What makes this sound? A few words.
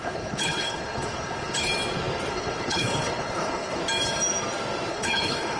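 crossing bell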